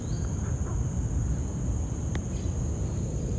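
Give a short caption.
Forest ambience: a steady high-pitched insect chorus, with short bird-like chirps and calls scattered through it over a low rumble.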